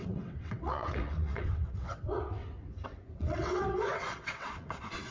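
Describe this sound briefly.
A plastic knife scraping and clicking around the inside edge of an aluminium cake tin, loosening a baked cake from the sides.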